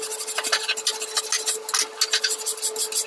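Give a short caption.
Metal clinking and tapping on a steel welding table as a welded steel piece is handled and set down.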